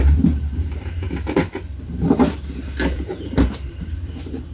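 Hands handling and turning over a black plastic portable speaker cabinet: scattered scrapes and light knocks, the sharpest right at the start, over a low steady hum.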